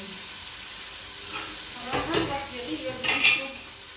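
Chicken pieces and chopped onion sizzling in oil in a nonstick pot, with a few louder scrapes and knocks about halfway through and again a little later.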